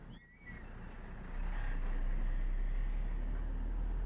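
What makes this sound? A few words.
white-eye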